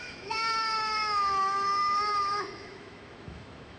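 A three-year-old boy's high voice in a played-back recording, finishing his count to ten: a short word, then one long drawn-out word lasting about two seconds.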